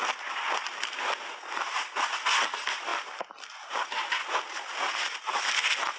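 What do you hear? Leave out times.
Close-miked chewing of a mouthful of refrozen pink berry shaved ice: rapid, irregular crunching of ice crystals between the teeth, keeping on through the whole stretch.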